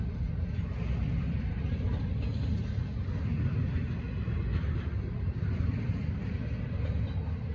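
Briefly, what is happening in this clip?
Loaded double-stack intermodal well cars rolling past on a freight train: a steady, loud rumble of steel wheels on rail with constant clatter, no single impact standing out.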